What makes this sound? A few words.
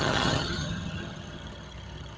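loader engine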